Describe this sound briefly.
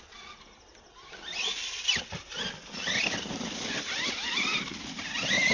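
Losi LMT Grave Digger 1/10 RC monster truck's electric motor and drivetrain giving a high-pitched whine that rises and falls in pitch as the throttle is worked.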